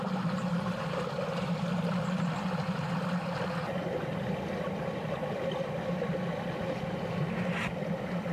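Steady low rumble of creek water rushing past a submerged camera, with a single click near the end.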